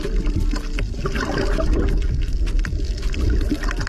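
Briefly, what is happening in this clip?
Underwater ambience picked up by an action camera on a coral reef: a continuous low rumble of moving water with many scattered sharp clicks and crackles.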